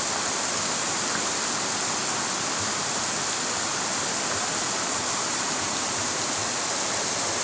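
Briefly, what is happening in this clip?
Floodwater rushing down a street in heavy rain: a loud, steady roar of running water and falling rain.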